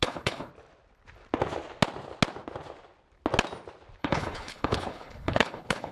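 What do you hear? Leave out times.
Pistol gunfire on a practical shooting stage: rapid shots, mostly in quick pairs and short strings with brief pauses between, each shot trailing a short echo.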